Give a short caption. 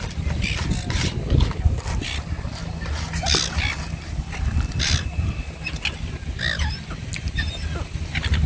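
Silver gulls calling in many short squawks, over wind rumbling on the microphone.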